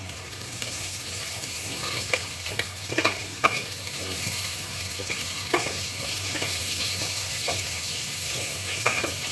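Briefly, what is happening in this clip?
Sliced pork and onions sizzling as they sauté in their own rendered fat in a stainless steel pot, browning. A spatula stirring against the pot gives scattered clicks and scrapes over the steady sizzle.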